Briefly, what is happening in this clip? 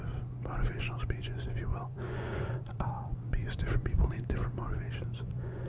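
A man whispering close to the microphone, with many small clicks between words. A steady low hum runs underneath.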